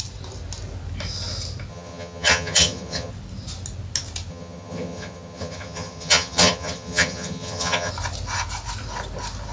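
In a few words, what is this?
metal bracket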